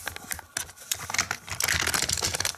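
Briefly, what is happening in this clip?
Hard plastic toy playset and a die-cast toy truck being handled: irregular bursts of clicking, rattling and scraping as the truck and the plastic crane and elevator parts are moved.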